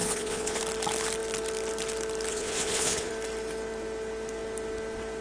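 Crinkling and rustling of plastic as a peacock egg is handled and turned on an egg candler, stopping about two and a half seconds in. A steady electrical hum runs underneath.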